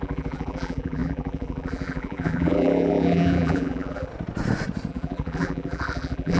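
Motorcycle engine running at idle with a steady, fast pulse. It swells louder for about a second around two and a half seconds in, and there is a brief knock near the end.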